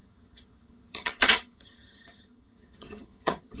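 Sharp metallic clicks from the Tippmann M4-22's removed bolt carrier group and charging handle being handled by hand: a quick cluster of clicks about one and a half seconds in, and another single sharp click near the end.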